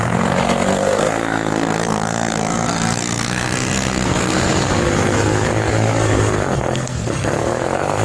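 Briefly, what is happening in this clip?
Small trail motorcycle engine revving hard under load on a loose dirt climb.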